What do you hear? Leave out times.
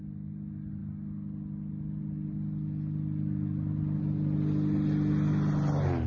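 Small propeller plane's engine droning on a low approach, growing steadily louder.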